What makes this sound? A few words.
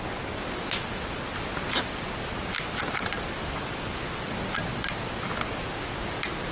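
clicks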